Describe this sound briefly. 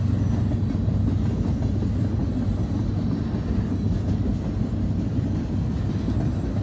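CSX diesel freight train rolling past.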